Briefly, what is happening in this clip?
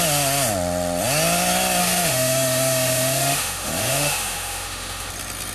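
Gas chainsaw making a felling cut at the base of a tree, its engine pitch repeatedly dropping as the chain bogs down in the wood and climbing again, in two spells of cutting. Under it a compact tractor's diesel engine runs steadily as its loader pushes the trunk.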